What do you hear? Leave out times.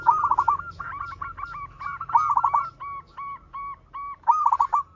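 Zebra dove (perkutut) cooing.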